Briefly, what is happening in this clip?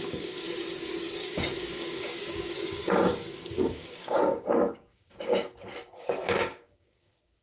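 Bathroom sink tap running steadily while water is splashed onto the face to rinse off a facial wash.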